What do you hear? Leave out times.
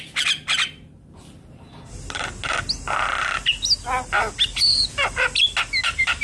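Javan myna (jalak kebo) singing vigorously in long runs of rapid clicking notes mixed with gliding whistles, broken by two short pauses.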